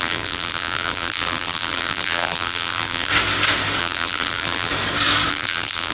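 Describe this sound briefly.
Tyco HO slot cars racing round a plastic track: a steady hissing whir from the small motors and pickups running on the rails, with irregular sharp clicks as the cars run over the track.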